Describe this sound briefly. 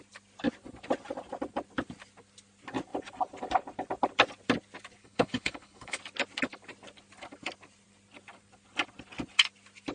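Hands fitting small circuit boards and ribbon cables into 3D-printed plastic cases.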